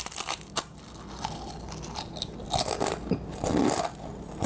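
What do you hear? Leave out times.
A person biting and chewing crisp tortilla chips: sharp crunches that ease off into quieter chewing.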